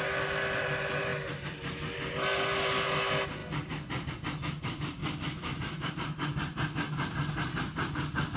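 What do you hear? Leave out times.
Steam locomotive sounds.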